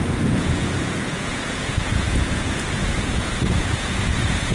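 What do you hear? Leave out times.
Heavy cloudburst downpour giving a steady hiss of rain.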